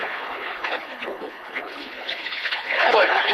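Porsche 911 GT3 (997) flat-six engine heard from inside the cabin. Its revs fall and it gets quieter through the first half, then it picks up again. A single word of a pace note is spoken near the end.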